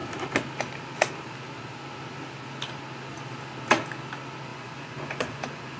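A few light clicks and knocks, scattered irregularly, over a steady low hum.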